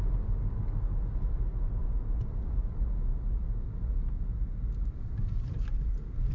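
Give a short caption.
Car engine and road rumble heard from inside the cabin while driving.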